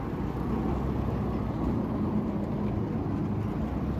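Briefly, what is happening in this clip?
Motorcycle running while being ridden, with a steady low rumble of engine, wind and road noise on the microphone.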